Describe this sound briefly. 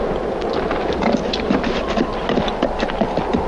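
Hooves of walking horses clopping on dry dirt, mixed with footsteps, as the horses are led by hand.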